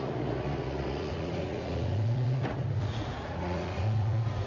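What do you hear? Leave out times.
Several school bus engines revving up and down, their pitch rising and falling again and again, with several sharp bangs and hisses as the buses collide in a demolition derby.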